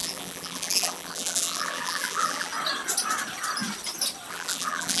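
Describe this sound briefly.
Woodless charcoal pencil scratching on paper in many short, irregular sketching strokes.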